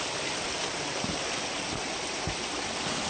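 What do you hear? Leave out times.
Steady rush of a mountain stream, with a few scattered sharp clicks.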